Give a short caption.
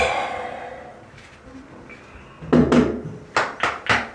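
Handling noise: a few sharp clicks and knocks, with long breathy blows that fade out between them, while a dead electric shaver and the handheld camera are fiddled with.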